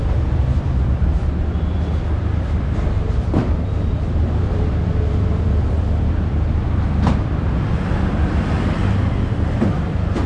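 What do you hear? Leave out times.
City street ambience: a steady low traffic rumble, with a few short sharp knocks or clicks scattered through it.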